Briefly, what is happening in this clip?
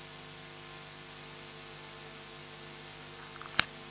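Steady electrical hum made of several constant tones, broken by a few brief clicks or knocks.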